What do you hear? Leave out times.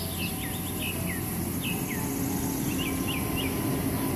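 MFH 5500 compact street sweeper running steadily, its engine giving a low steady hum under the noise of its rotating brushes on the road.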